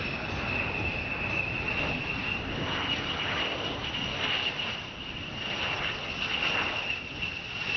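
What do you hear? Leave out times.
An A-10 Thunderbolt II's twin General Electric TF34 turbofans running in flight: a steady high whine over a dense jet rumble.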